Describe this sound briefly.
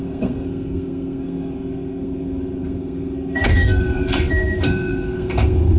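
Running sound of an Eidan 8000 series electric train heard from inside the car: a steady hum with held low tones.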